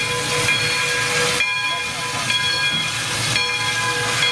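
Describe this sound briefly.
A Baldwin 4-6-2 Pacific steam locomotive moving slowly.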